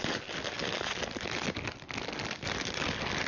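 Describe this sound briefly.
Plastic wrapper of a packaged 7 Days croissant crinkling and crackling as it is pulled and torn open by hand.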